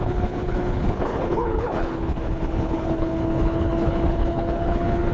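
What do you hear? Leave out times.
2012 Yamaha R6's inline-four engine running at steady high revs.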